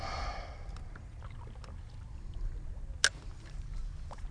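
Steady low rumble of water and wind noise around a fishing kayak. A brief vocal sound comes at the start, and there is one sharp click about three seconds in.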